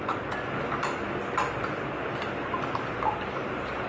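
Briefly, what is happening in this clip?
A steel spoon beating a raw egg in a glass bowl: irregular clinks of the spoon against the glass.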